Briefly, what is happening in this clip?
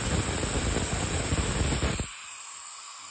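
Compressed air venting from a railroad single car test device as the brake pipe pressure is reduced, dropping almost 10 pounds. A loud hiss starts abruptly.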